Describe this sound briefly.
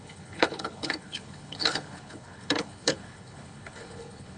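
Steel rebar clinking and knocking against the steel pins of a hand bending jig and the bending bar as it is bent by hand into square stirrups. Irregular sharp metallic clicks come in clusters.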